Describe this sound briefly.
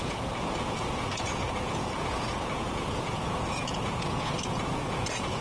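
Metal kitchen tongs clicking and tapping as they grip and handle crusty baked bread rolls on a wooden board: scattered sharp clicks at irregular intervals over a steady low background noise.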